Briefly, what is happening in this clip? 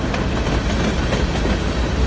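Freight cars of a passing manifest train, covered hoppers and tank cars, rolling by close at hand: a steady rumble of steel wheels on rail with clacking over the joints.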